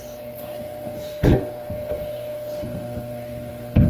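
Broom handle knocking against the ceiling: one knock about one and a half seconds in and another right at the end, over a faint steady hum.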